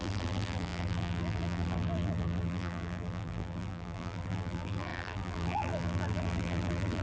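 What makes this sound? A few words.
car engine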